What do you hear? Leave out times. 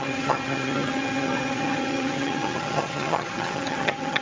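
Lasting pliers tapping and clicking as a leather boot upper is stretched over the last and tacked down, over a steady hiss.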